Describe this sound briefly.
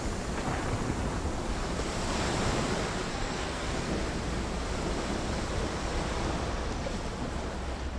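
Ocean surf washing onto a shore, swelling and easing in waves.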